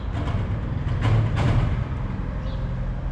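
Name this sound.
kitten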